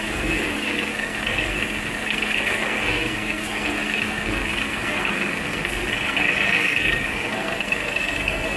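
Electric-motor-driven plastic recycling machine running steadily, shredding plastic bags: a constant hum over dense mechanical noise.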